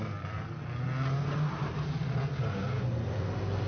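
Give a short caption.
Straight-piped exhausts of lowered old Japanese cars, loud and revved in repeated blips as the cars pull out one after another.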